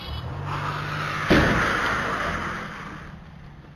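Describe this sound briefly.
Car and road noise on a wet street swells into a rushing sound.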